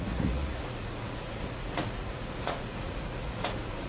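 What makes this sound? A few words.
computer mouse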